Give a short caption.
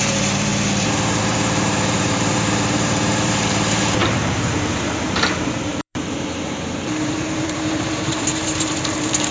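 Heavy diesel engines of a hydraulic excavator and a concrete mixer truck running steadily while materials are loaded.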